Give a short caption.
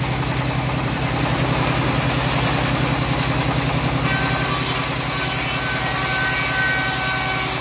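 Homemade engine-driven band saw running steadily while ripping a teak plank, the engine's even drone under the blade's cutting noise.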